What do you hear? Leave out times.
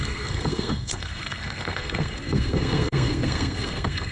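Small knocks and handling noises in a fishing kayak over a low rumble.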